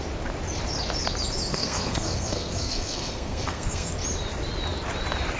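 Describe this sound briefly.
Small songbird singing in the trees.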